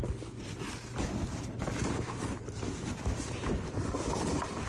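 Hands rummaging inside a fabric backpack: the cloth rustles, with small irregular knocks and clicks as the packed items are shifted around.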